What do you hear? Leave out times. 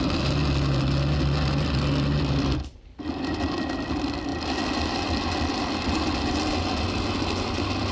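Electric blender blending diced pumpkin with coconut milk.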